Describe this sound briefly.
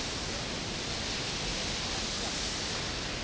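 Mountain river rushing over boulders in white-water rapids: a loud, steady roar of running water.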